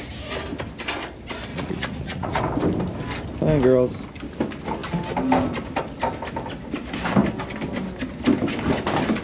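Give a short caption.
Young dairy cattle mooing several times while they are penned and moved.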